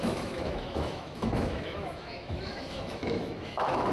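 Bowling alley ambience: overlapping background chatter with several separate thuds of bowling balls and pins, the loudest a sharp crash just before the end.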